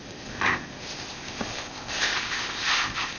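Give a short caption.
Hands kneading dough in a glass bowl: soft squishes and clicks with two sharper thumps.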